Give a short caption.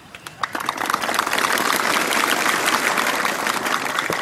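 Crowd applauding.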